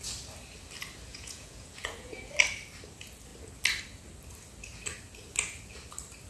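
Close-up chewing of a bite of Pizza Hut Melts, with sharp crunches of the crust every second or so.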